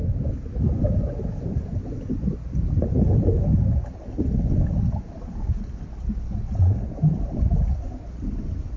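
Muffled, irregular underwater rumble and sloshing of a swimmer moving through pool water, heard through an underwater camera's waterproof housing.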